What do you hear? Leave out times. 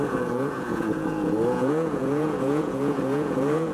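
Ski-Doo Summit X snowmobile's two-stroke 800 engine revving up sharply several times under throttle and easing off slowly between.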